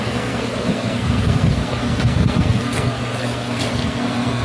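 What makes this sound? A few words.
pry card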